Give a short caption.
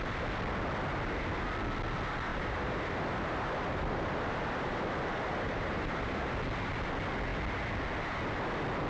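Skyrush roller coaster ride heard from an on-board camera: the train's rumble on the track buried under heavy wind blasting the microphone as the coaster runs at speed. Loud and unbroken, with no let-up.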